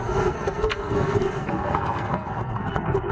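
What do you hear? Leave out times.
Underwater sound of a scuba dive: a diver breathing through a regulator.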